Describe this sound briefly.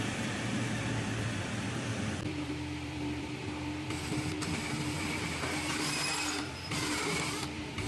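A woodworking power tool's electric motor running steadily.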